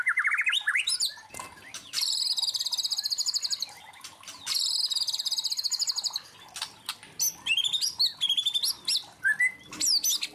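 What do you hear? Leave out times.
White-rumped shama calling in bursts. Rapid dry rattling 'kretekan' clicks alternate with short up-and-down whistled phrases and high buzzy trills. This agitated rattle is used to provoke other shamas into singing.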